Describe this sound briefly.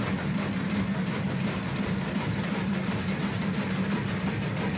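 A group of Wolfauslassen bell-ringers swinging the large sheet-metal bells strapped to their fronts in unison, making a loud, continuous clanging din.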